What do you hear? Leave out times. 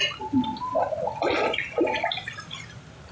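A hooked common carp splashing and thrashing at the surface of the water in brief, irregular bursts.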